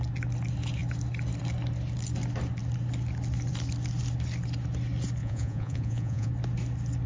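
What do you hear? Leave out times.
A cat licking paste from a squeeze-tube cat treat, a run of faint, irregular small wet licking clicks. A steady low hum runs underneath.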